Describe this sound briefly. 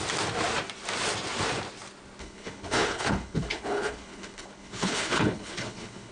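Cardboard cartons scraping and rubbing against each other as a large inner box is pulled out of its outer shipping box, with irregular rustling and several knocks and thumps.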